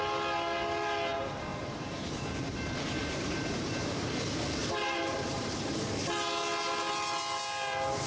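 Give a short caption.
BNSF diesel locomotive horn sounding the grade-crossing signal as the freight approaches: four blasts, the third short, over the steady ringing of the crossing bell.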